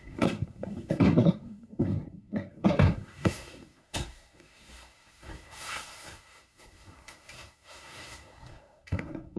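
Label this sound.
knocks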